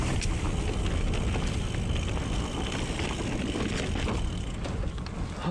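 Mountain bike riding down a dirt trail: a steady rush of tyre and wind noise, with scattered clicks and rattles from the bike. A brief falling tone comes about five and a half seconds in.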